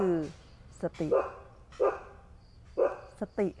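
A dog barking several times in short, separate barks, about a second apart.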